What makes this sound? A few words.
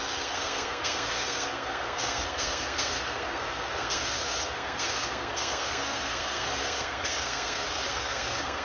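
spray gun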